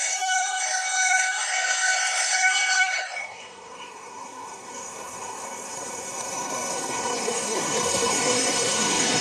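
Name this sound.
train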